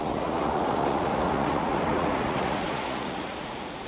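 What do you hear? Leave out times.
Ocean surf breaking on a beach.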